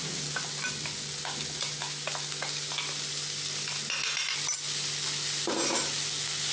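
Drumstick leaves and onions sizzling in oil in a nonstick frying pan as coarse ground peanut powder is poured in, with a steady low hum beneath. A quick series of sharp clicks about three and a half seconds in.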